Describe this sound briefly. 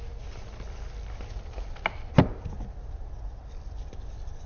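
Reformed gym chalk being crushed by hand: scattered crumbly crackles and scrapes with a few sharper snaps, over a steady low rumble.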